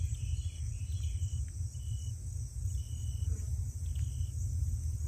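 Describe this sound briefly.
Insects chirping in the grass.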